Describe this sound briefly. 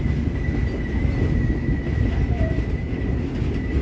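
Express train running on the rails, a steady high-pitched wheel squeal held over the rumble of the wheels and track.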